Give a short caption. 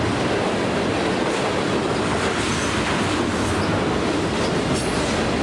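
Freight train of loaded tank cars rolling past close by: a steady noise of steel wheels on rail, with repeated clicking as the wheels cross rail joints.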